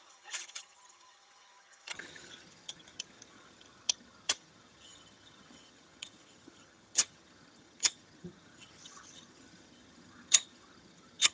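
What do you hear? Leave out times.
Sharp metallic clicks from a 1930s Orlik 153 petrol lighter and its small metal parts being handled and worked.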